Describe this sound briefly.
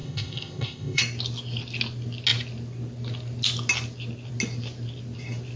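Eating sounds: scattered light clicks and scrapes of cutlery against a plate, with some chewing, over a steady low hum.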